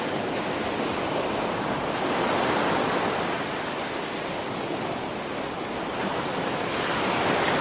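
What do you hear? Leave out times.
Ocean surf.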